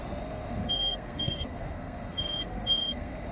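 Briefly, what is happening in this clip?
Car running at low speed, with a steady low rumble of engine and road noise and a couple of sharp clicks.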